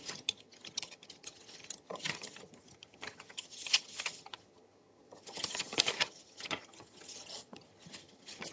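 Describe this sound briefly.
Card stock and folded paper being handled: irregular rustling and crinkling with light taps and scrapes, in scattered clusters.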